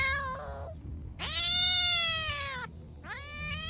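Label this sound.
animal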